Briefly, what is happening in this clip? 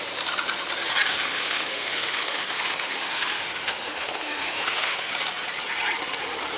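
HO-scale model train running along the track, a steady, dense metallic clatter and rattle of its wheels on the rails.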